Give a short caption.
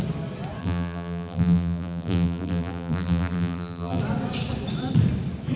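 Basketball game in a large, echoing gym: the ball bouncing on the wooden court among many short knocks, under a steady mix of indistinct voices from players and spectators.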